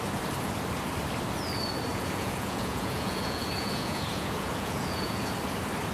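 Steady outdoor background noise with a bird whistling three high notes: the first and last slur down and then hold briefly, and the middle one is a longer, level note.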